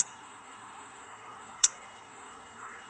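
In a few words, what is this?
bird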